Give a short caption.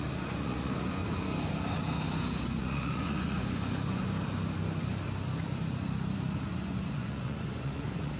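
Steady low rumble of engine or traffic noise with a constant hum.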